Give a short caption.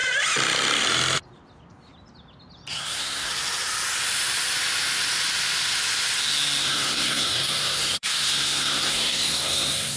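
A cordless drill briefly drives a screw into cement board.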